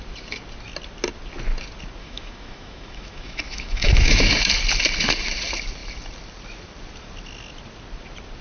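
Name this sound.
fish splashing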